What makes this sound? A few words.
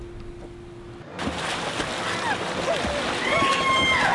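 underwater bubbles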